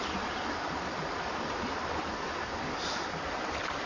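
River current flowing and rippling close by: a steady, even wash of water. One short sharp tick near the end.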